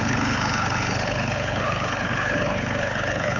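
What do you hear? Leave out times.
Pasquali two-wheel walking tractor with a rear rotary tiller, its small engine running steadily under load as the tines churn the soil. Two brief sharp knocks.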